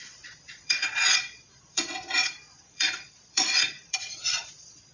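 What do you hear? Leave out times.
Metal spatula scraping and clinking on a dosa tawa while egg-coated bread fries in ghee.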